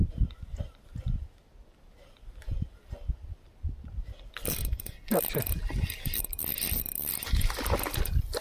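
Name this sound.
spinning reel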